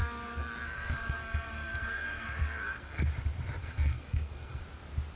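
Polaris Dragon 800 snowmobile's two-stroke engine running steadily at low throttle, its tone sinking slightly before fading out about halfway through. Then a few low thumps and rumble.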